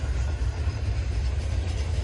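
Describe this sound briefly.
Freight train cars rolling past with a steady low rumble, and brief high squeals from the wheels now and then.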